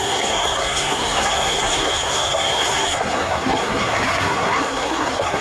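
Swollen, flooded rainforest river flowing, a steady rushing and trickling of water with small scattered ticks. A steady high-pitched tone sounds over it and stops about three seconds in.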